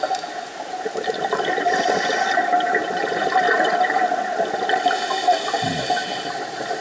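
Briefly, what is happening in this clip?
Scuba diver breathing through a regulator underwater, heard through a camera housing.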